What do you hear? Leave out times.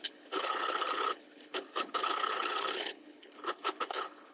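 Small high-speed handheld power tool grinding gut hooks into a knife blank clamped in a vise.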